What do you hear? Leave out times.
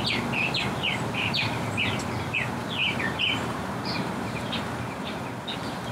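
Small birds chirping and singing.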